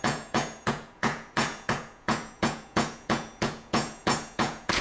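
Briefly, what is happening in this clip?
Cucumbers being smashed on a wooden cutting board.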